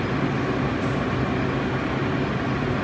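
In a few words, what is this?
inkjet printer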